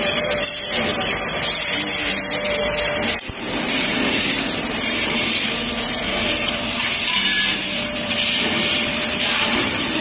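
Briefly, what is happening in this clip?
Laser tube-cutting machine cutting a metal pipe.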